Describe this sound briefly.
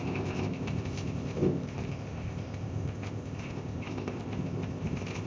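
Trolleybus ride heard from inside the passenger cabin: a steady hum from the electric drive over road rumble and body rattle.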